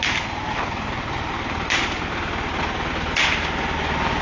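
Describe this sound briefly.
Isuzu ELF lorry's diesel engine idling steadily.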